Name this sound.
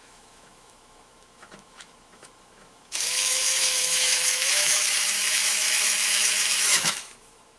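electric screwdriver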